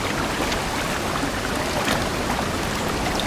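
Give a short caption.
Shallow stream running fast over a stony bed between stone banks: a steady rush of flowing water.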